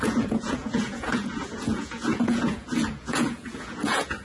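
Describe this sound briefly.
Steel plastering trowel working wet mortar on a wall and scraping against a hawk board: an irregular series of short scrapes and knocks, a few of them louder.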